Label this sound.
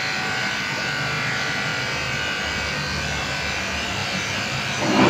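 dog clippers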